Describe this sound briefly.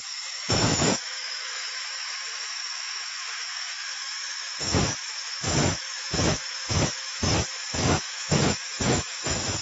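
Electric angle grinder running with a steady high whine while its abrasive disc sharpens a steel knife blade.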